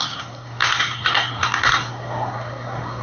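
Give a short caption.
Typing on a computer keyboard: a few scattered keystrokes.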